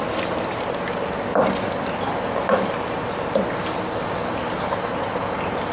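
A wooden spoon stirring thick chili in a large stockpot, with sharp knocks of the spoon against the pot, the loudest about one and a half and nearly two and a half seconds in.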